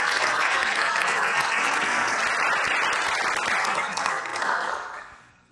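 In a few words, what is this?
applause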